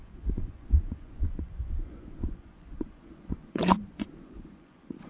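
Footsteps walking down a steep dirt trail: dull thuds about twice a second, with a sharp click about three and a half seconds in.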